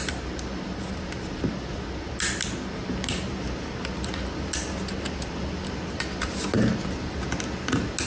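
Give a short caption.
Small sharp plastic clicks and taps of a SIM card in its adapter being worked into the SIM slot of a pocket Wi-Fi hotspot, a handful of clicks at irregular intervals over a faint steady hum.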